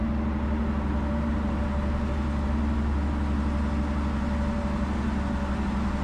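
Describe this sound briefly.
Heavy truck's diesel engine running under way, heard from inside the cab in a road tunnel.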